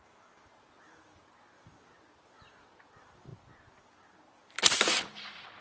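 Homemade PVC compressed-air gun firing a .54 caliber lead ball at about 100 PSI: one sharp, loud blast of released air about four and a half seconds in, dying away over about a second.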